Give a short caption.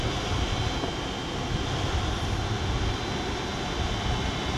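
Steady rush of air over the canopy and airframe inside the cockpit of an Alisport Silent-in motorglider gliding with its engine stowed, with an uneven low rumble under it.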